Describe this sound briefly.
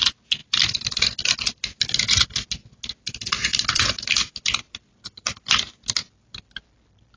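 Crinkly plastic candy wrapper being handled and rustled.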